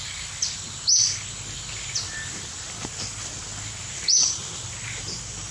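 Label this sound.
bird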